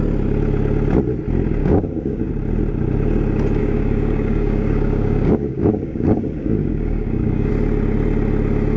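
MV Agusta F4 RC inline-four engine idling steadily, with short throttle blips about a second in and again around five and a half seconds in.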